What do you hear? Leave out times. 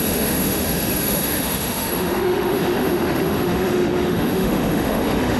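Union Pacific freight cars rolling past: a steady rumble and clatter of steel wheels on rail.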